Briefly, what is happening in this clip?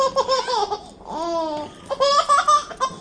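Female Alexandrine parakeet chattering in a human-like voice, several short runs of babble and laugh-like calls with the pitch sliding up and down.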